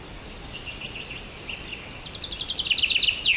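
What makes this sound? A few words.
songbird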